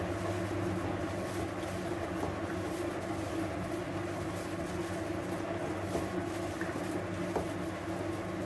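Steady low hum, with a few faint soft taps as hands knead mashed potato, paneer and flour against a steel bowl; the sharpest tap comes about three quarters of the way in.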